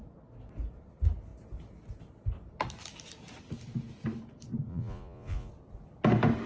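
Soft knocks and thunks of handling on a tabletop, with a louder clatter a little over six seconds in as a baking tray is set down, then a short steady ringing tone just before the end.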